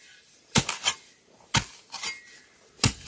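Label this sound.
spade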